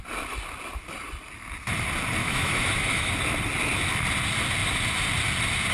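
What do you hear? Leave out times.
Rushing noise of a snowboard run: the board sliding and scraping over packed snow, with wind buffeting a chest-mounted camera.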